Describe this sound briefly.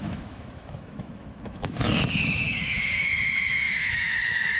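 Aerial fireworks going off in a steady run of sharp bangs.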